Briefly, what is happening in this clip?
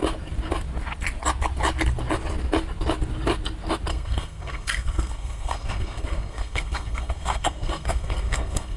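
Close-miked chewing and crunching of food with the mouth, starting on a mouthful of raw kenikir leaves, with frequent irregular wet mouth clicks and smacks.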